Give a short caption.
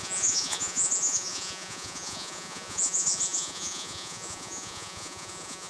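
A foraging flock of black-capped chickadees and red-breasted nuthatches calling.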